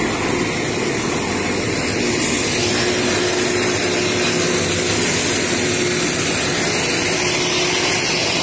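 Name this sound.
train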